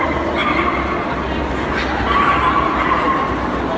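A dog giving drawn-out whining or howling calls over the murmur of a crowded exhibition hall, one short call near the start and a longer, steadier one through the middle.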